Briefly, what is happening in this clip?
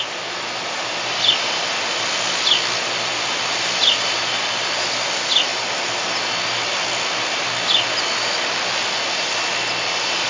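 Summer insects calling.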